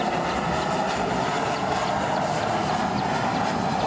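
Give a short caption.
Boeing 737-300 airliner's CFM56-3 turbofan engines on landing approach.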